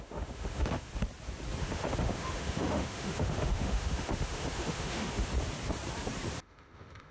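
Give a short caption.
Typhoon wind buffeting the microphone with rain, loud and surging in uneven gusts.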